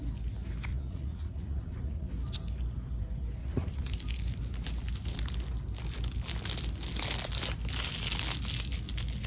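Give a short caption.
Blind-bag packaging being crinkled and torn by hand.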